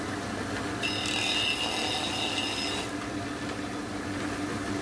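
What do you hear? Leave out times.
Large abrasive disc sander running steadily.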